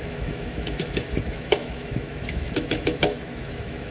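Ground pepper being shaken from a plastic shaker over a stainless steel pot: an irregular run of quick, sharp clicks and ticks.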